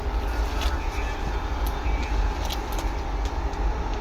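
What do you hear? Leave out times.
Saree fabric rustling faintly with a few soft crinkles as it is unfolded and lifted, over a steady low background hum.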